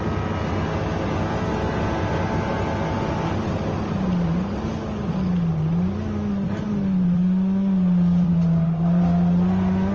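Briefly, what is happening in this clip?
Honda Civic hatchback engine, heard from inside the cabin on track, running hard at high revs on a straight.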